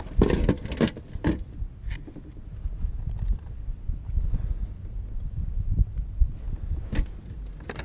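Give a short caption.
Rumbling wind on the microphone, with scattered knocks and rattles of gear handled on a fishing kayak.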